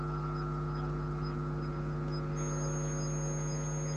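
Steady electrical mains hum, a low buzz with many overtones, with a faint high ticking about three times a second. A thin high whine joins a little past halfway.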